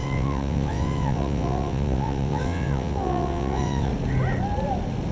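Kitten mewing repeatedly: a dozen or so short, high-pitched, arching mews in quick succession.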